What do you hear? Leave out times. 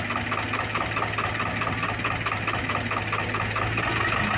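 Diesel engines idling with an even, rhythmic knock: a farm tractor close by and a crawler excavator at work.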